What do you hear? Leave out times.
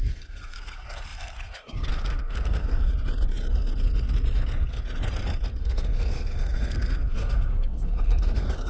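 Suzuki Jimny driving over a rough dirt track, heard from inside the cabin: a steady low rumble of engine and tyres with gravel crunching and rattles.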